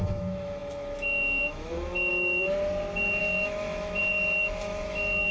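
Merlo 42.7 telehandler's diesel engine and hydrostatic drive running, heard from inside the cab; the engine note dips and then rises again about one and a half to two and a half seconds in. From about a second in, a reversing alarm beeps steadily, about once a second.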